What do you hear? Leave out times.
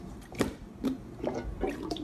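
Thick slime being poked and kneaded by hand, with irregular wet squelches broken by many sharp little clicks and pops.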